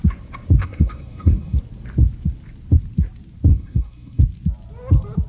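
Human heartbeat, a steady lub-dub double thump at about 85 beats a minute. Near the end a held chord of steady tones comes in over it.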